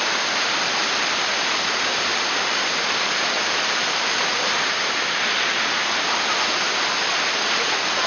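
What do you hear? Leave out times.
Thin waterfall pouring over a rock ledge into a rocky pool: a steady, even rush of falling and splashing water.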